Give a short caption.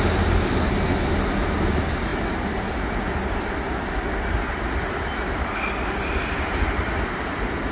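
Road traffic passing close by: a steady low rumble of vehicles.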